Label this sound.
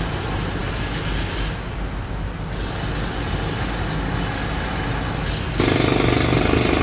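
jackhammer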